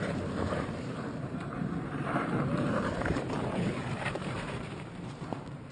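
Wind rushing over the microphone, with a fat bike rolling past on the snowy trail; the noise is loudest about one and a half to two and a half seconds in and fades toward the end.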